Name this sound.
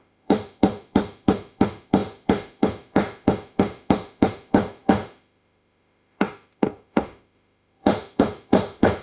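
hammer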